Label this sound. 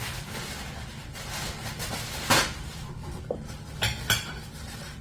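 cutlery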